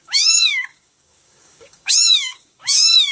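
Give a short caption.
Domestic cat meowing over and over.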